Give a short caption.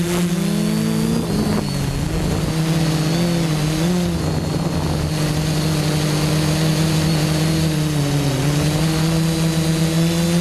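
Quadcopter's electric motors and propellers whining, heard from its onboard GoPro. Several close tones dip and rise in pitch together a few times as the throttle changes, over a rush of air.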